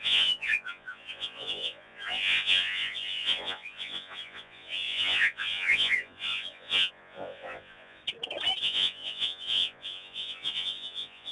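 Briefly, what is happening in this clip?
A flock of birds chirping and calling in dense, overlapping chatter, busier in some stretches than others.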